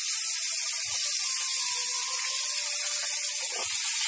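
Chopped tomatoes sizzling in hot oil in a non-stick kadai: a loud, steady frying sizzle.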